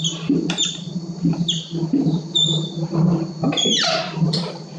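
Dry-erase marker squeaking on a whiteboard in several short strokes as lines are drawn.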